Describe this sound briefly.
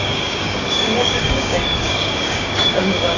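Dining room ambience at night.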